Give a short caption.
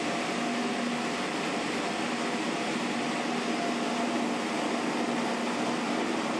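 Industrial salad and vegetable washer running: a steady, unbroken machine noise with a low hum tone through it.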